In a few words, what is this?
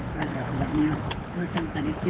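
car engine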